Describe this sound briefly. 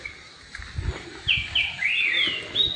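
Footsteps crunching along a leafy forest trail.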